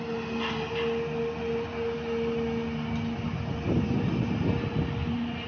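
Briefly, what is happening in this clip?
Hyundai crawler excavator running with a steady engine and hydraulic hum.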